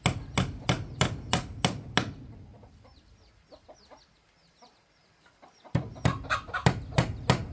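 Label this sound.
hammering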